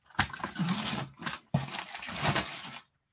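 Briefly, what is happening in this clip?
Clear cellophane wrapper crinkling and tearing as it is peeled off a pack of paper.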